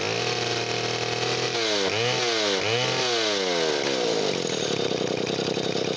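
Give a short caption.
Vintage Stihl Contra two-stroke chainsaw engine running.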